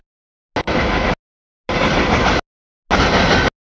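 CSX freight train rolling by on the rails. It is heard in short chopped snatches of under a second, about one a second, each starting and stopping abruptly with dead silence between.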